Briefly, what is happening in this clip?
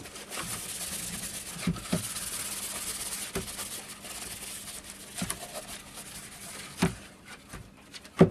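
Cloth rag wiping oil stain over a plywood vase.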